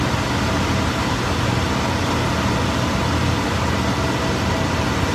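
Electric fan running: a steady, even rush of air with a faint motor hum.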